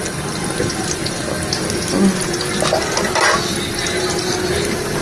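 Akara bean fritters deep-frying in hot oil: a steady sizzle with light crackling. A single sharp click about three and a half seconds in.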